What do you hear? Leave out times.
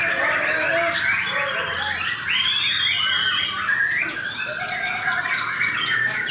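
Caged Bornean shamas (murai batu) singing loud, varied whistled phrases, several birds at once in a dense, unbroken chorus.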